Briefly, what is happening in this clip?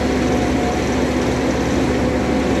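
Asphalt paver's engine running steadily at close range: a loud, even drone with a constant hum.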